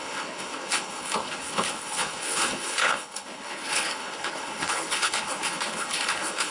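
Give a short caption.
Small clicks and scrapes of a hand screwdriver turning a tiny self-tapping screw into a lamp fitting on a plywood base.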